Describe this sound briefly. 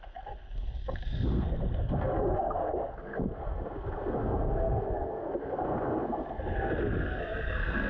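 Water sloshing and gurgling around a submerged camera, muffled as heard underwater, with an irregular surging low rumble from the water moving as the swimmer goes along.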